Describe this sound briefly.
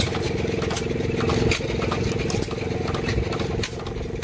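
1919 Hercules single-cylinder hit-and-miss gas engine running on display, with a rapid clatter of sharp clicks from its valve gear and ignitor.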